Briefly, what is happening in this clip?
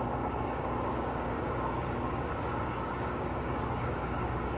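Loram rail grinder train working along the track.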